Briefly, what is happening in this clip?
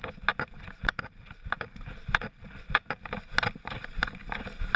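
Movement noise from a GoPro HERO3 strapped to a walking poodle's back: rapid, irregular knocks and rattles of the camera and its mount jostling with the dog's steps, over a rumble of wind and rubbing on the microphone.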